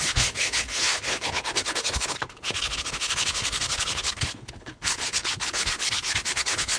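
Wooden wheelhouse framing being sanded by hand in quick, short back-and-forth strokes, rasping evenly. The strokes pause briefly twice, about two and a half and four and a half seconds in.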